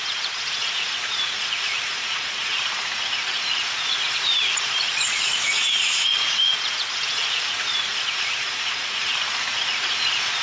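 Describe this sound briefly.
Birds chirping over a steady outdoor ambience.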